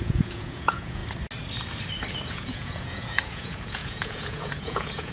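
A wooden pestle pounding in a stone mortar, a few dull thuds in the first half-second. After that, small birds chirp in the background, with a few light clicks as ingredients are handled.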